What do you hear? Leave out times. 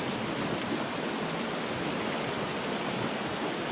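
Mountain creek rushing over boulders and cascades.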